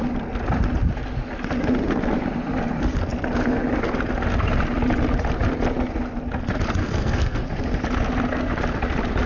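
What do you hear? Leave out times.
Mountain bike descending a rough dirt singletrack: tyres running over dirt and rocks with frequent knocks and rattles from the bike over bumps, and a steady low buzz underneath.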